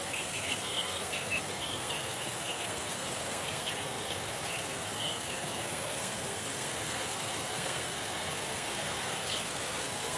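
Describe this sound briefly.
Summer meadow ambience: a light breeze as a steady rushing hiss.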